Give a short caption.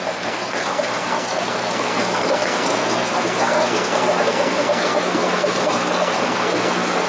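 Aquarium filtration: water trickling and air bubbling steadily from the tank's air-driven sponge filters, with a low steady hum underneath.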